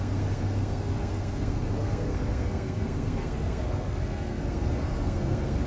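Indonesian police Barracuda armoured vehicle's engine running, a steady low drone heard from inside its cabin.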